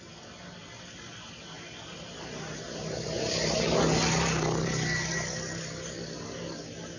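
An engine passing by, growing louder to a peak about four seconds in and then fading away.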